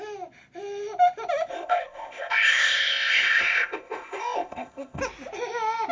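Dog howling with its head thrown back: a run of short rising-and-falling yowls, with one longer, wavering howl about two seconds in. A baby laughs along.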